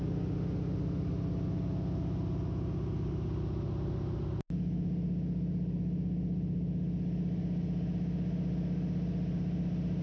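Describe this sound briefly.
Single-engine propeller airplane's engine and propeller running steadily in flight, heard from inside the cockpit.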